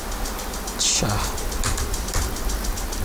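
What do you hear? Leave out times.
Computer keyboard keystrokes.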